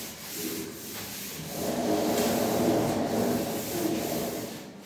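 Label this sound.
chalkboard eraser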